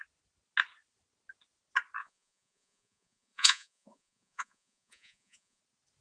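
Small clicks and taps of a screwdriver and wooden kit parts being handled while a small screw is driven in. About seven sharp clicks come at uneven intervals, the loudest a little under four seconds in.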